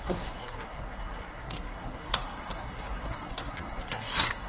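A handful of light, separate metallic clicks as the steel clutch plates and snap ring inside a Chrysler 62TE transmission's input drum are worked loose by hand and with a pick. A steady low rumble runs underneath.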